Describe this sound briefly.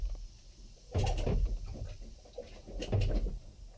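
Heavy hollow clunks and knocks through the personal watercraft's hull as its front is jacked up.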